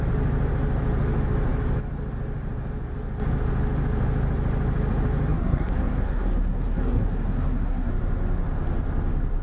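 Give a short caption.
Truck engine running with road noise, heard from inside the cab while driving.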